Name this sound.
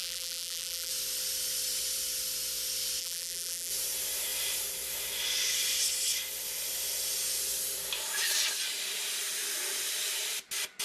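airbrush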